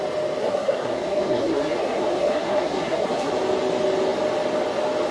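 Antminer L3+ ASIC miner running just after power-on on replacement low-speed cooling fans: a steady fan whoosh with a steady hum-like tone through it.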